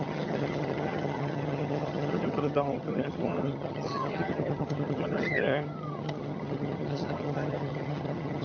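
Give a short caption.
A boat's engine drones steadily, as heard from on board.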